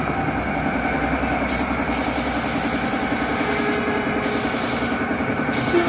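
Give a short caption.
Air compressor running steadily for spray painting, with a constant hum and a high hiss that stops and starts several times.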